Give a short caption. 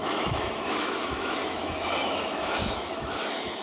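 Abrasive sanding on a helmet shell.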